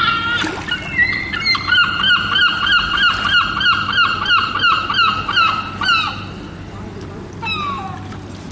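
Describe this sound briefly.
A bird calling.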